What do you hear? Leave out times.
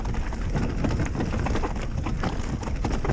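Specialized Stumpjumper mountain bike riding fast down a dirt singletrack: tyres rumbling over dirt and roots, with the chain and frame rattling and clattering over bumps, and wind on the microphone.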